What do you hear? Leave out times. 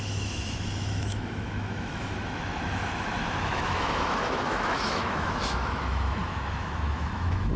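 A car driving past on the road.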